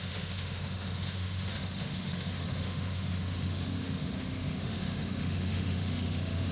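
Kubota DC68G combine harvester's diesel engine running steadily while it harvests rice, a low drone that grows slowly louder as the machine comes closer.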